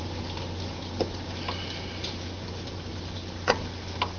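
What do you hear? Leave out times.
Scattered, irregular light metal clicks and taps from a metal hand tool working against the underside of a lawnmower engine, over a steady low hum.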